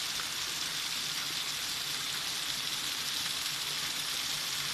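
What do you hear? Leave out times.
Small creek waterfall running beneath a shell of ice, a steady hiss of falling and splashing water.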